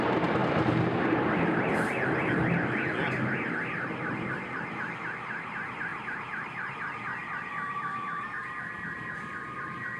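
Car alarms wailing with a fast rising-and-falling siren, set off by the bang of a close lightning strike, over a fading rumble of thunder. About seven seconds in, a second alarm with steady held tones joins the first.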